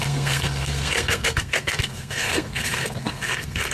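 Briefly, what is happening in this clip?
A plastic detangling hairbrush pulled through long damp hair: repeated, irregular scratchy brushing strokes.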